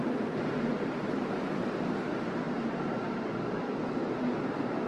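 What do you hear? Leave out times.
Santiago Metro Line 1 train on rubber tyres pulling into an underground platform: a steady, loud rushing rumble as the cars slide past close by.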